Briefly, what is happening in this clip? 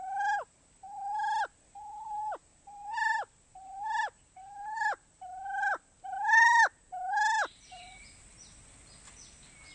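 A forest partridge (puyuh hutan) calling at close range.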